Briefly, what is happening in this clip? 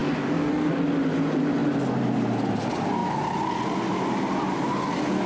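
A pack of figure-eight stock cars racing, several engines at once rising and falling in pitch as the drivers accelerate and lift through the turns.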